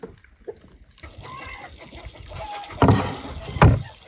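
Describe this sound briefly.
A round wooden board set down on a wooden plank table.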